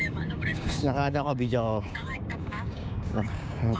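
A person talking, with a steady low rumble of traffic underneath.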